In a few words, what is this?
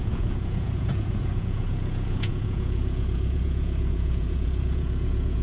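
tractor engine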